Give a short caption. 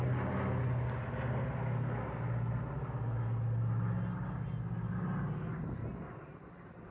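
Airplane flying low overhead.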